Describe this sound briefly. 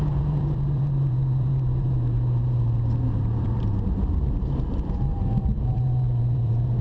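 In-car sound of a VW Golf 3 VR6's V6 engine pulling on a race track, over tyre and wind noise.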